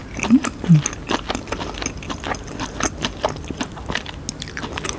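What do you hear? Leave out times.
Close-up eating of a grilled chicken chop: irregular bites and chewing with frequent small crunches and clicks throughout.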